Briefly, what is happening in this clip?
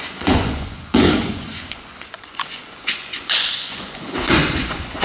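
Bodies and hands hitting tatami mats as jujutsu throws are taken.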